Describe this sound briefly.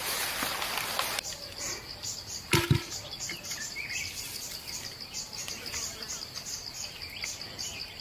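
Sharp knocks on green bamboo as a bamboo trap is worked by hand.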